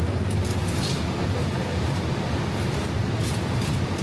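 Steady low rumble of a Siemens S700 light-rail car rolling on its track, heard from inside the passenger cabin, with a few faint light clicks.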